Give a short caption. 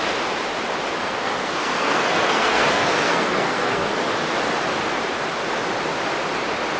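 Sea surf breaking and washing up a beach in a steady rush.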